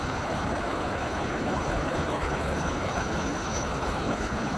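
Steady city road traffic: cars and vans driving past on a multi-lane street, an even rumble and tyre hiss.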